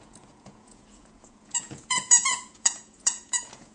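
Squeaker in a dog's squirrel toy squeaking as the dog bites and chews it: a run of about seven short, sharp squeaks starting a little before halfway, several in a quick cluster.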